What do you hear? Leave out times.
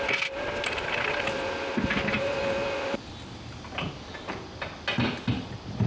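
Square steel tube legs of a fold-down welding table clinking and knocking against the steel frame as they are swung on their pivots and fitted together.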